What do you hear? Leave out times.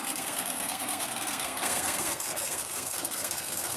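Drag-race car engines idling loudly, one car after another.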